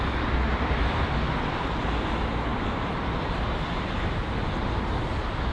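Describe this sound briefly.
Steady urban road traffic noise: a constant hiss and low rumble of cars on the street, with no single vehicle standing out.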